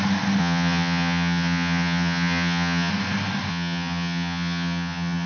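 Claas tractor engine running steadily under load while driving its front and side mowers: a steady low hum that pulses slightly, with an even hiss above it.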